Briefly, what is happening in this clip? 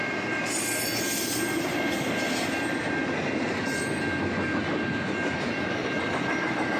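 Double-stack intermodal freight train rolling past at a level crossing: a steady rumble with irregular clicking and clatter from the wheels, and a steady high ringing tone throughout.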